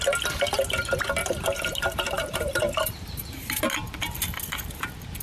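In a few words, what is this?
pouring water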